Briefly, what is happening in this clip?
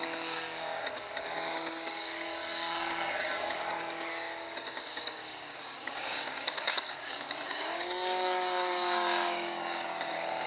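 Radio-controlled model aircraft engine droning in flight.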